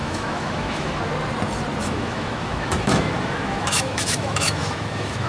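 Butcher's knife being honed on a sharpening steel: a sharp metallic clink about two and a half seconds in, then four quick scraping strokes of blade along steel.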